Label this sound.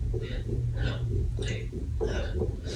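breathing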